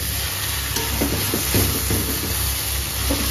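Pieces of duck meat sizzling in hot oil in a kadai, stirred and turned with a spatula that knocks and scrapes against the pan. The sizzle cuts off suddenly near the end.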